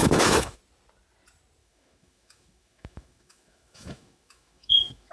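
Cloth rustling and flapping for about a second as a shirt is shaken out and spread flat, then silence. Near the end comes a short high-pitched vocal call that falls in pitch.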